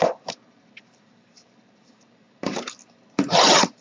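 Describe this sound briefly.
Hands rubbing and scraping on a shrink-wrapped cardboard hobby box of trading cards.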